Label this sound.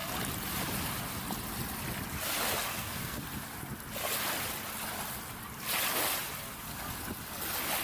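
waves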